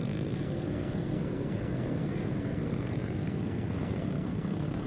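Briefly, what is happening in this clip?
Loud engine running steadily, with an even low hum that holds through the whole stretch.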